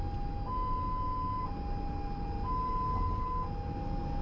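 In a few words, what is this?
ambulance siren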